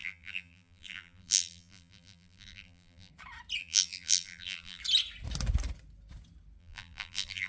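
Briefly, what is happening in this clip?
Budgerigars chirping and chattering in a rapid, irregular run of short high calls.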